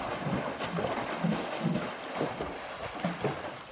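Pool water splashing continuously as two children swim freestyle, their arm strokes and kicking feet churning the surface in an irregular run of splashes.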